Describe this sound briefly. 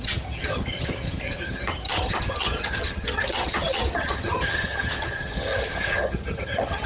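Scattered sharp clicks and knocks of tools and parts being handled on a bicycle in a workshop repair stand.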